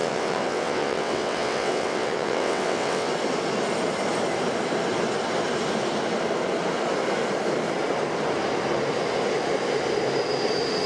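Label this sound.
freight train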